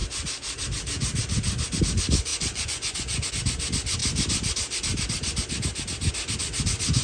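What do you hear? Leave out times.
Sandpaper on a hand sanding block rubbed quickly back and forth over balsa wood, taking a glued-on balsa repair patch down flush with the surface.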